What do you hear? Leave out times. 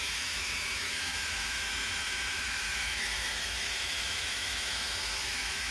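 Electric dog-grooming clippers fitted with a #40 blade, running steadily while reverse-clipping the hair close on a dog's ear; the buzz shifts a little now and then as the blade moves through the hair.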